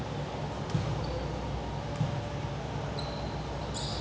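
A basketball bounced a few times on a hardwood court by a player at the free-throw line before the shot, faint knocks about a second apart over the steady hum of a large gym.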